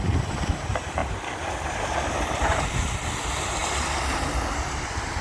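Wind buffeting the microphone with a low rumble, over a hiss of water from a cable-towed wakeboard carving and throwing spray, which swells about one and a half to three and a half seconds in.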